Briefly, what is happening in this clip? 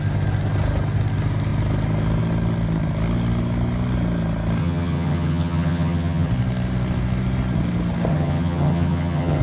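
Close-up engine noise from off-road machines riding along at a steady trail pace.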